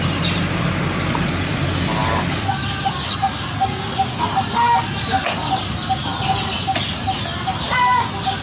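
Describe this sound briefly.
Chickens clucking a few times in the background.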